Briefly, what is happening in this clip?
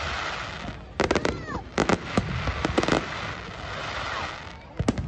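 Fireworks display: aerial shells bursting in quick volleys of sharp bangs over a constant crackle of sparks.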